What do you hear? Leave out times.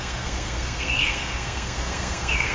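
Mockingbird singing.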